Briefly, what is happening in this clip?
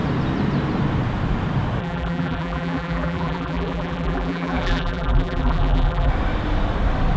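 Steady low rumble of city road traffic from the streets below, swelling and easing as cars pass.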